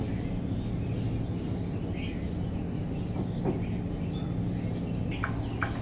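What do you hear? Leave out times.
Small birds chirping.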